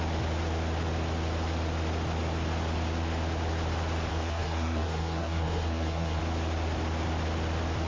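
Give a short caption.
Cessna 172's piston engine and propeller droning steadily in flight: a loud, even low hum with a rush of air over it, unchanging throughout.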